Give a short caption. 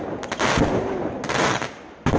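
Consumer firework barrage cake (the Caractacus Potts Spiderman cake) firing shot after shot.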